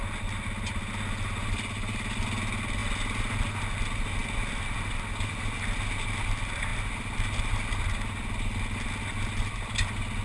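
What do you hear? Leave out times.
Motorcycle engine running steadily while riding a gravel track, with loose stones crunching and clattering under the tyres and a few sharp clicks.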